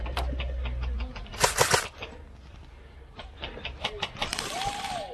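Scattered sharp snaps of airsoft gunfire, with a quick cluster about two seconds in and a few more shots later. A short burst of hiss comes near the end.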